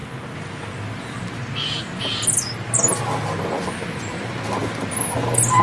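Garden birds chirping: two short calls about two seconds in, then quick high falling chirps, with more near the end, over a low steady hum.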